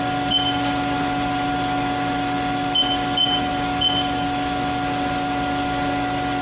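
Four short, high beeps from a Haas CNC mill's control-panel keypad as keys are pressed, over a steady machine hum.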